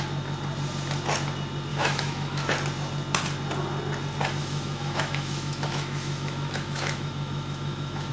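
Kitchen knife cutting raw beef into small pieces on a glass plate, the blade clicking against the glass irregularly, about once a second, over a steady low hum.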